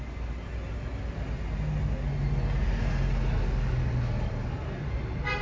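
Steady low rumble of outdoor road traffic, swelling in the middle as something passes with a low, slightly falling hum. Near the end comes a short, pitched toot like a vehicle horn.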